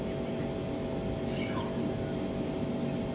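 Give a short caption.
A steady mechanical hum with a low rumble runs throughout.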